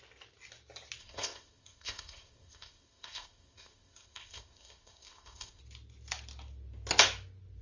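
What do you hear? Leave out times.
Packaging crinkling and tearing as a cheese sauce packet is opened and handled, with scattered small clicks.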